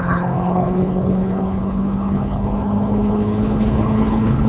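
Honda B16A DOHC VTEC four-cylinder engine heard from inside the cabin, pulling hard through a gear with the revs climbing slowly and steadily, through a Spoon N1 exhaust. The pitch drops at the very end as the next gear is taken.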